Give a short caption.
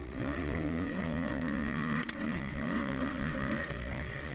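A motocross bike's engine heard from on board, revving up and falling back again and again through the corners and straights of a dirt track, with a few sharp knocks from the bike over the ruts and bumps.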